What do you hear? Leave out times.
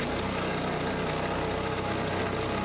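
Honda-clone 212cc single-cylinder four-stroke engine running steadily at an unchanging speed, pushing the small aluminium boat's surface drive against a fast river current, with water rushing and splashing along the hull.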